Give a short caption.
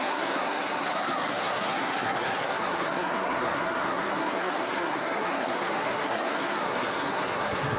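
Storm surf on the Black Sea breaking on a sandy beach.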